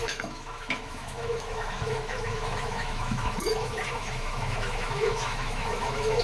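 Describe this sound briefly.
Mustard seeds crackling and popping in hot oil in a kadai.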